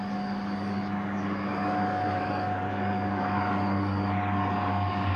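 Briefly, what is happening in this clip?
A propeller aircraft's engine droning overhead, growing steadily louder.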